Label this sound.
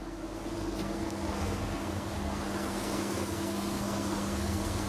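machine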